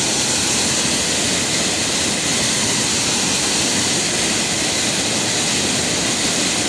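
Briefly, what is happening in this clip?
Waterfall rushing steadily, a loud, even wash of noise from low to very high pitches.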